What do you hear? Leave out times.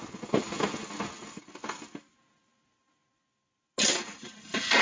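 Hollowing tool cutting inside a spinning holm oak hollow form on a wood lathe. A run of short clicking, tapping cuts comes first.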